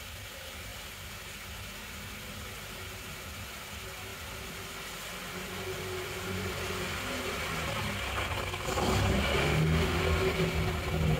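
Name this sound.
vehicle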